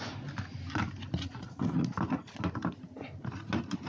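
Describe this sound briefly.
Plastic top housing of an electric iron being handled and fitted over its soleplate: irregular clicks and knocks of plastic on plastic and metal, a few sharper knocks among them.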